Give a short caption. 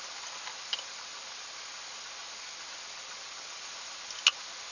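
Scattered light knocks and taps of hands, wood and tools on a workbench over a steady room hiss.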